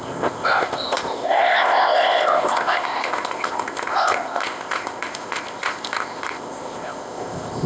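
A sharp crack of the cricket ball, then cricket fielders shouting and cheering together, followed by a scatter of hand claps, celebrating a wicket.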